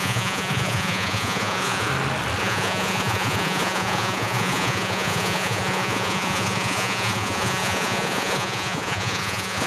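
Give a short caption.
Demolition-derby truck engines running hard, their revs rising and falling as the trucks drive and ram.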